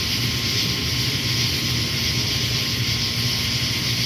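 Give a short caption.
Steady, high-pitched chorus of night insects, an even hiss that does not change.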